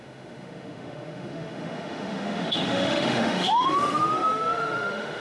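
Police car siren: two short sharp blips about a second apart, then a wail that sweeps up in pitch and keeps climbing slowly, over a swell of vehicle noise that builds to its loudest around the blips.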